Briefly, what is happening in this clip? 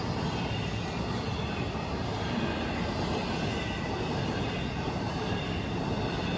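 Florida East Coast Railway intermodal freight cars rolling steadily past, their wheels running on the rails in a continuous rumble with a faint high squeal.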